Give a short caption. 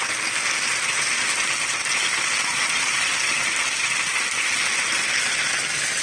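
Steak and cubed potatoes with onions sizzling in a frying pan, a dense steady sizzle.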